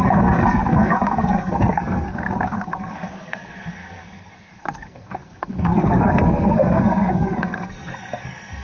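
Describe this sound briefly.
Scuba regulator breathing underwater.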